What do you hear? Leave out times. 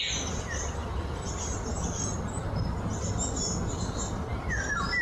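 Outdoor ambience with birds calling.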